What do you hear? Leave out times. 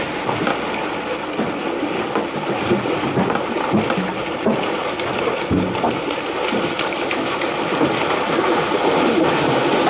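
African elephants splashing and wallowing in a muddy waterhole: water sloshing, with many irregular sharp splashes.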